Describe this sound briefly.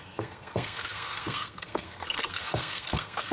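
Fresh cement plaster on a brick wall being scraped level with a long straightedge.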